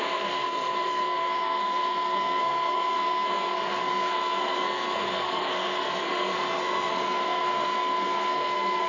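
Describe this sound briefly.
Plastic zipper-making machine running steadily: an even mechanical hum with a constant high whine and air hiss.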